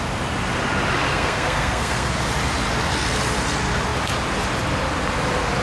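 Steady low rumbling background noise with no clear source, with a faint click about four seconds in.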